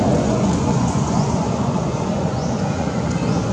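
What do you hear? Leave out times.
Background road traffic.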